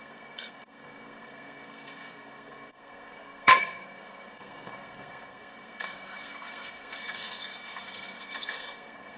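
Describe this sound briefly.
Small dishes and utensils clinking against a metal saucepan as the tare ingredients are tipped in: about half a dozen sharp clinks.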